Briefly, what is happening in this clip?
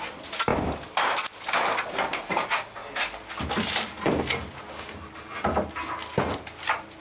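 Irregular wooden knocks and thumps as timber-and-plywood vault formwork is pushed and knocked loose from under a brick groin vault with a long board.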